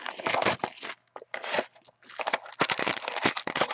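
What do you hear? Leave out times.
Plastic wrapping crinkling and crackling as it is torn open by hand, in bursts with short pauses.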